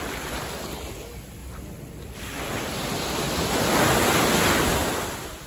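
Small waves breaking and washing up a sandy beach, one wash swelling to its loudest about four seconds in and then fading.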